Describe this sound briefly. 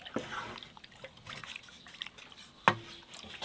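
Wooden spoon stirring soft, fresh sheep's-milk cheese curds in whey in a metal pot: wet sloshing and squelching, with a few sharp knocks.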